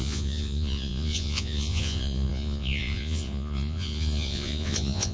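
Forest ambience: a steady low hum under faint bird calls, with two sharp clicks near the end.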